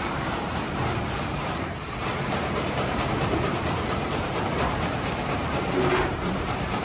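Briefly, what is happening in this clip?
Compressed air hissing steadily from a mine's air-powered winch as it works an ore bucket.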